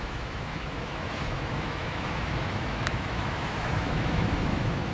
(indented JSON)
{
  "title": "南福村, Hsiao Liouciou Island - Sound of the waves",
  "date": "2014-11-01 14:16:00",
  "description": "Waves and tides\nZoom H2n MS +XY",
  "latitude": "22.32",
  "longitude": "120.36",
  "timezone": "Asia/Taipei"
}